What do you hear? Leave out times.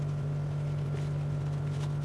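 Cotton fabric rustling and scraping in the hands as a sewn dog dress is turned right side out, with scattered soft ticks, over a steady low hum that is louder than the handling.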